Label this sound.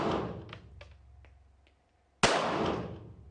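pistol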